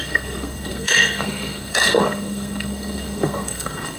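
Metal cutlery clinking against a ceramic dinner plate while eating: three sharp clinks about a second apart, each with a short ring.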